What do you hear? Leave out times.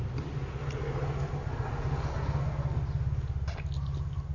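Close-up sounds of a person eating: chewing with a few sharp clicks of biting and mouth sounds, over a steady, loud low rumble.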